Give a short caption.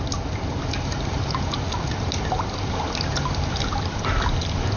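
Small stream running water, trickling steadily with many quick little drips and plinks.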